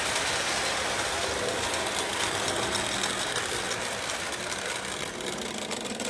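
Lionel 681 O-gauge turbine locomotive running with a long freight train: a steady whirring of its electric motor and gears, with the wheels clattering over three-rail track.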